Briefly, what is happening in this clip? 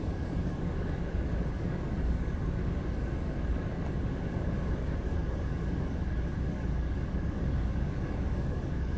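Loud, steady low rumble of vehicle and street noise on a phone recording, with no clear voices standing out.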